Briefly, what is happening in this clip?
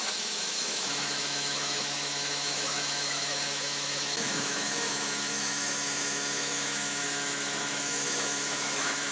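Gravity-feed compressed-air spray gun hissing steadily as it sprays finish, with a steady machine hum underneath.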